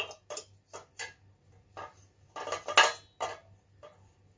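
Metal tubes of a laptop table frame clinking and knocking against each other as the pieces are fitted together, in a string of separate sharp clinks. The loudest clatter comes about three seconds in.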